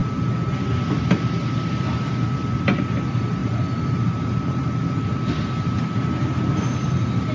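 Steady hum of RF welding press and shop machinery with a thin high whine that cuts off about seven and a half seconds in. A few light clicks and taps come from material being laid on and slid across the press's metal table.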